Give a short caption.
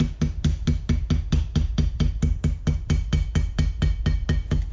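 Small hammer tapping rapidly and evenly around the edge of a metal part through a sheet of paper, cutting out a paper gasket.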